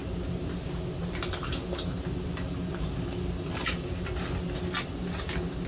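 Light clicks and crinkles of takeout food being handled and eaten: fingers picking at a lettuce cup in its paper-lined container. Two sharper clicks come about a second apart past the middle, over a faint steady hum.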